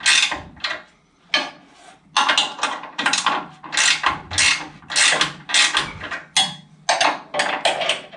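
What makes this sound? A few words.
ratchet wrench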